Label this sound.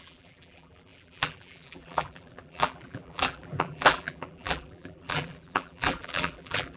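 spatula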